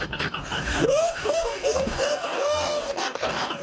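A group of people laughing heartily, with one voice breaking into a quick run of high 'ha-ha-ha' laughs from about a second in.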